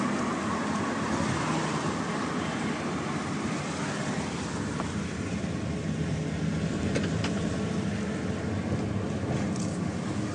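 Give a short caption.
Steady low rumble of a car's engine and tyres heard from inside the cabin while the car rolls slowly, with a few faint clicks.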